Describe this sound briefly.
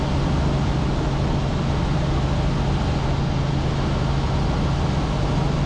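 Helicopter in flight, heard as a loud, unbroken drone: a steady wash of rotor and engine noise over a strong low hum.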